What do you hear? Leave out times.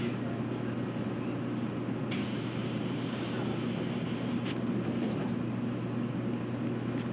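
Steady running noise and hum inside a JR Kyushu 811 series electric train's carriage, with a few brief knocks.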